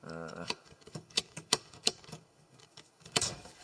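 A run of about ten sharp, irregular clicks and knocks from a boat's hatch latch and lid being worked by hand, after a short grunt-like vocal sound at the start.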